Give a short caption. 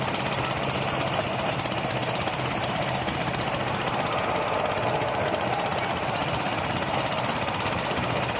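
Engine of a passenger vehicle running loudly and steadily while under way, heard from the riders' seats.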